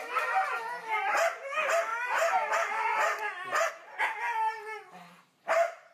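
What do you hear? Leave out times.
Caged dogs, huskies among them, barking and yipping in short excited calls.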